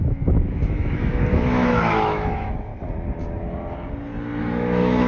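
Ford Mustang Shelby GT350's 5.2-litre flat-plane-crank V8 at full throttle as the car runs down the track past the pit wall, its pitch climbing about two seconds in and again near the end.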